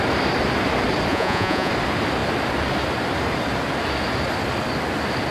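Steady outdoor urban background noise, an even rushing hum like distant traffic, with a faint high whine. It starts abruptly a moment in, after a brief silence.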